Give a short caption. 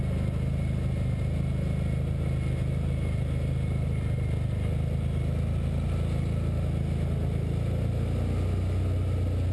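Can-Am Outlander 1000's V-twin engine running steadily under throttle as the ATV wades along a flooded, muddy trail.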